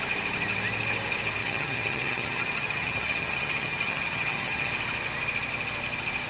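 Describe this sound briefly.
Car engine idling steadily at a drive-thru window, with a steady high whine over it.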